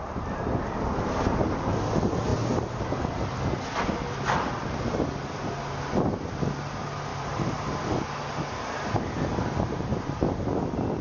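Bus Éireann Expressway coach engine running as the coach drives off, a low steady engine tone with tyre noise on wet ground. Wind buffets the microphone throughout.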